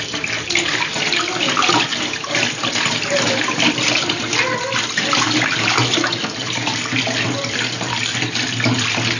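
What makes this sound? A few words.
water tap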